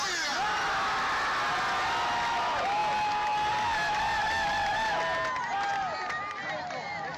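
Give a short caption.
Bleacher crowd at a high school football game cheering loudly for a touchdown, many voices shouting and screaming at once.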